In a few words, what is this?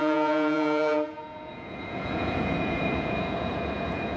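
train horn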